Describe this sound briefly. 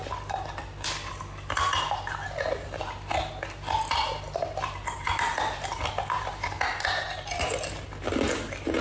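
Chunks of hard ice being bitten and chewed close to the microphone.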